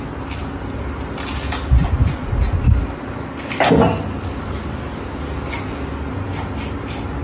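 A baby macaque biting and crunching a crispy puffed cracker: a few short crisp crackles, the loudest about three and a half seconds in, with some dull thumps just before it.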